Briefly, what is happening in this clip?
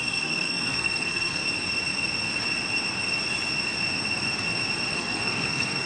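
Insects droning outdoors: a constant high-pitched whine that holds steady throughout, with a few faint short chirps over it.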